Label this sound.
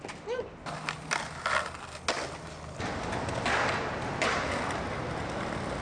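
skateboard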